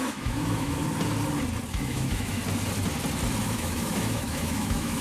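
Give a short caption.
Monster truck's big engine running loudly as it rolls slowly on a paved road.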